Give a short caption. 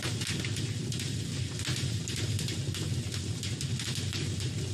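Wood fire crackling, with frequent irregular sharp pops over a steady low rumble.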